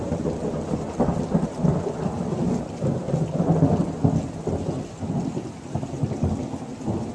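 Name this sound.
thunder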